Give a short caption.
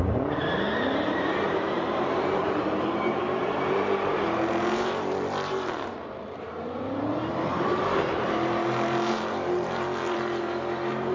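Dodge Charger SRT8 392's 6.4-litre Hemi V8 revved hard during a burnout, the rear tyres spinning and smoking on concrete; the engine note rises in sweeps and is held high.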